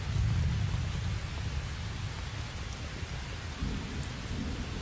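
Heavy downpour of rain, a steady hiss, with a deep low rumble underneath that is strongest in the first second and eases a little near the end.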